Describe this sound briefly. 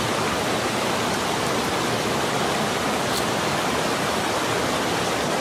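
Headwater mountain stream rushing steadily, with a few isolated sharp clicks.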